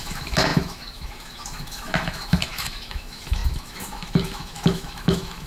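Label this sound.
crimping tool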